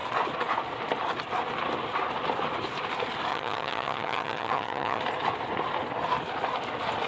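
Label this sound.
dog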